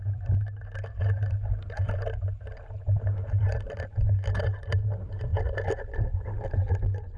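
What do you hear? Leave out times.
Muffled underwater sound from an action camera in its waterproof housing, mounted on a cod jigger. A steady low water rumble runs throughout.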